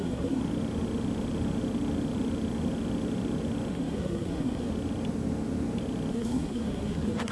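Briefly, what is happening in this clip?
Steady low hum and rumble of background noise.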